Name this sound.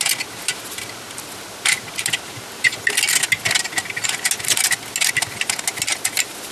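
radio parts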